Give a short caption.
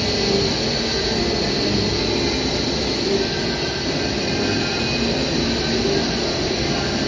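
CNC milling machine cutting a worm screw thread into a polyethylene bar held in a rotary chuck. There is a steady high whine from the spindle and end mill, and the hiss of flood coolant spraying onto the cut.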